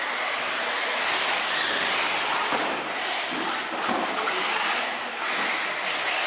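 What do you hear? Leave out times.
Electric brushless 1/8-scale RC off-road buggies, among them a Bergonzoni R1, racing on a dirt track: steady motor and drivetrain noise mixed with tyres on loose dirt, running without a break.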